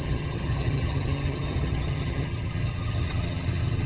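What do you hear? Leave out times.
Suzuki Hayabusa's inline-four engine running at low revs, heard close up from an onboard camera as the bike rolls slowly.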